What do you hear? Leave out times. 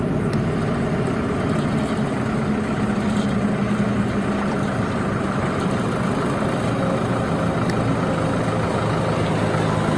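Heavy diesel engine of a heavy-haul truck running steadily while a multi-axle modular trailer rolls along.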